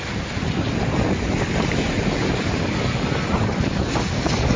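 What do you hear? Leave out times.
Water rushing over a glass slide beneath an inflatable raft as it slides down, with wind buffeting the microphone.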